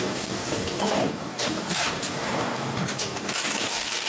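Goods handled at a shop counter: a few sharp clacks of hard plastic, then a denser rustling near the end.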